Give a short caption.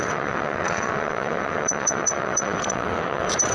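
Steady hiss with eight short, high clicks.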